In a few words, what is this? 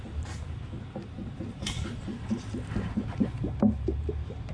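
bottle glugging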